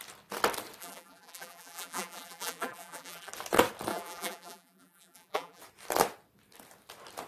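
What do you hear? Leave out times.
Scissors cutting through packing tape and plastic wrapping over bubble wrap, the plastic crinkling and crackling in irregular bursts of snips.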